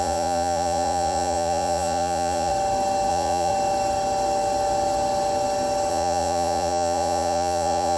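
A steady hum made of several held tones, even in level throughout, with no crackle or pop from the burning sample.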